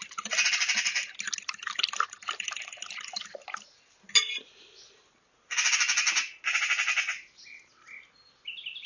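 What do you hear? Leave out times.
A fork whisking raw eggs in a glass bowl.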